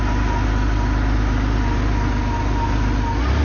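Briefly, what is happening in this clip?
1983 Porsche 911SC's air-cooled flat-six idling steadily.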